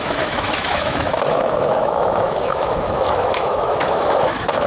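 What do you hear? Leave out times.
Skateboard wheels rolling over concrete and asphalt, with several sharp clacks of the board striking the ground.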